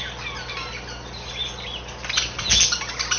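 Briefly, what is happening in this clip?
Budgerigars chirping and squawking in short, scattered calls.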